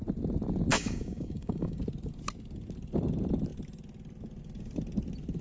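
Homemade spear gun fired at fish in the lake: one sharp snap about half a second in that rings briefly, then a shorter click about halfway through, over a low rumble of wind on the microphone.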